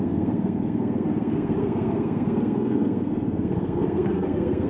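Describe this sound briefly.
A small engine running steadily with a fast, even pulse.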